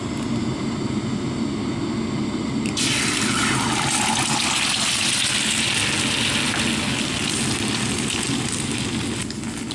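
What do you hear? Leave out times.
Eggs sizzling in hot cooking oil on a seasoned steel griddle pan.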